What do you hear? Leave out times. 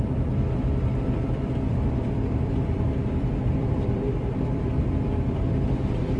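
John Deere 9770 STS combine harvesting corn, heard from inside the cab, with the separator engaged and the corn head cutting. The machine gives a steady, unchanging drone: a hum of several even tones over a rushing noise.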